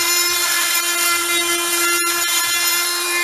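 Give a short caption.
Corded oscillating multi-tool running faintly at a steady high buzz.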